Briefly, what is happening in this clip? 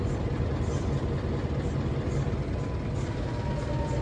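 GE C44ACi diesel-electric locomotive running at close range, a loud steady low engine drone.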